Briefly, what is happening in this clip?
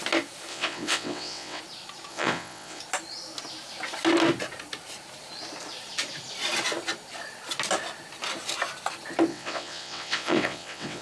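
Irregular light knocks and clinks of hard objects being handled, one or a few at a time, over a faint steady background.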